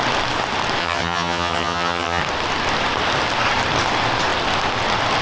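Steady rain falling on a wooden dock and the lake around it: an even hiss with a few faint ticks of drops.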